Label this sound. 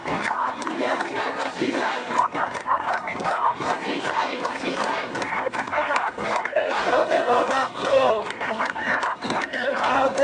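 crowd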